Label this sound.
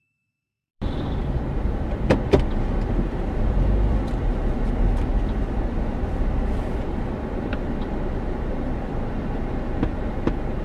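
car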